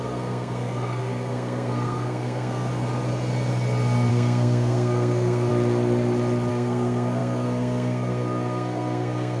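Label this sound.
vacuum cleaner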